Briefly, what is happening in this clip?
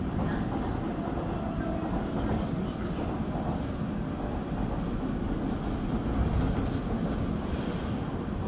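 Seoul Metro Line 2 subway train running along the track, heard from inside the car: a steady rumble of wheels on rails.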